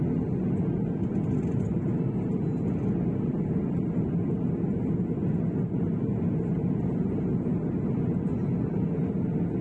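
Steady cabin noise inside an Airbus A350-1000 in its climb: a constant low rumble of the jet engines and airflow, unchanging in level.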